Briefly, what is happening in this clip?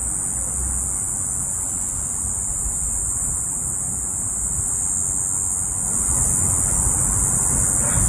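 Unbroken, very high-pitched insect shrill, which the recorder cannot identify and wonders is a cicada.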